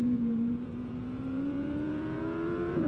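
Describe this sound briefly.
2021 BMW S 1000 R's inline-four engine through its stock exhaust, heard from the rider's position. Its pitch climbs and falls again and again as the bike speeds up and slows.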